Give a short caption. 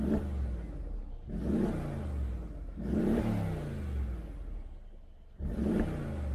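Mercedes-AMG G63's 5.5-litre twin-turbo V8 through a Fi Exhaust valvetronic catback, revved while stationary. After a quiet idle it takes five sharp throttle blips, each rising quickly and falling back toward idle.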